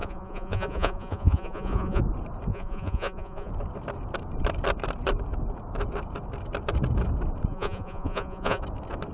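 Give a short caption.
Estes Omega two-stage model rocket in flight, heard through a camera riding on the rocket.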